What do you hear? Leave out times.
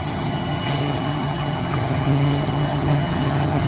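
Street traffic: a steady rumble of passing vehicles with a faint, steady high-pitched tone.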